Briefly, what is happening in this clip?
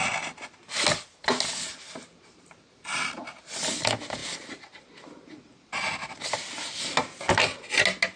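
Pencil drawing lines against a plastic ruler on paper: short scratchy strokes in bursts with pauses between, and light knocks as the ruler is picked up and set down again.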